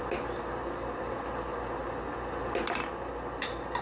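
A stirring spoon knocks and clinks lightly against a stainless steel hot pot a few times, over a steady hiss.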